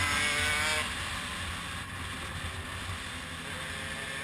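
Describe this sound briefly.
Motorcycle engine heard from on the bike while riding, its revs climbing and falling several times through the bends and gear changes.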